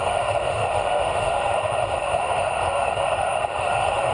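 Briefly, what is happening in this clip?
Steady wind and road noise from a bicycle rolling down a paved road, heard through a camera mounted on the handlebars: wind rushing over the microphone with tyre hum, unchanging throughout.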